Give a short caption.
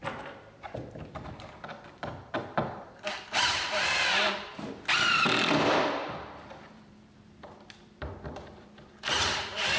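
A cordless Makita impact driver drives screws through plywood strips into a wooden stair.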